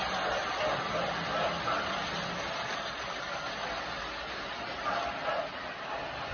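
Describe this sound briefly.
Tinplate toy freight train running on three-rail steel track, a steady rolling rattle of wheels and motor gearing.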